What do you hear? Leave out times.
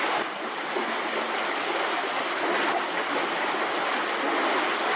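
Steady rushing, hiss-like noise with no clear pitch, dropping abruptly in level several times.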